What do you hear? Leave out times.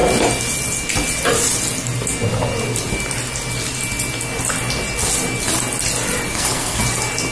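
Fingers mixing rice with cauliflower-potato curry and dal on a plate, and eating: faint wet squishing and soft clicks.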